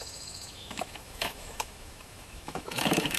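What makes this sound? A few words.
bird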